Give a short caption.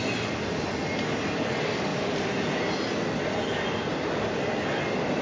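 Double-stack intermodal container cars of a freight train rolling past.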